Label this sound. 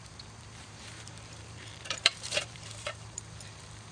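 clinking objects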